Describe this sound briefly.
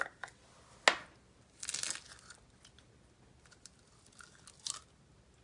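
Scattered handling noises from slime and plastic slime tubs being worked over a glass bowl, a few short sounds with quiet gaps between them.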